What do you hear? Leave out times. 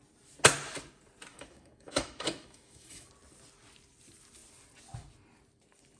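Clanks and knocks of a stand mixer's stainless steel bowl and wire whisk being handled as the whisk is taken out of the whipped body butter and the bowl lifted off.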